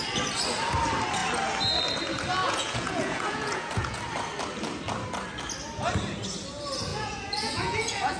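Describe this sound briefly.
Basketball dribbling on a hardwood gym floor amid players' and spectators' voices, all echoing in the gym.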